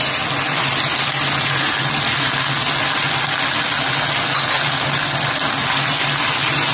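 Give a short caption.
Pork chops sizzling steadily as they fry in butter and garlic in a pan.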